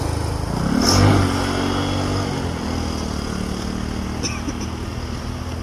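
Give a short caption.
Motor vehicles passing on the road.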